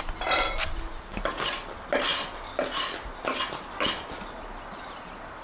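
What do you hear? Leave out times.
Knife chopping fresh herbs on a wooden cutting board.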